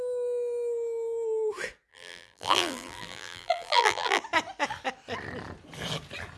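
A long howl held for about two seconds, slowly falling in pitch. After that a woman laughs while a French bulldog grumbles and whines in play.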